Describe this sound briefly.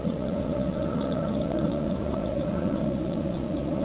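Wild hedgehog eating from a dish of dry food.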